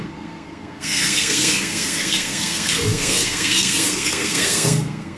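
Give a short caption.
Two short knocks.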